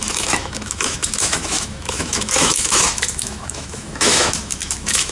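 Cardboard trading-card hanger box being opened by hand and its plastic tray and cellophane-wrapped card stack handled: scattered light clicks and ticks of card stock and plastic, with a louder rustle about four seconds in.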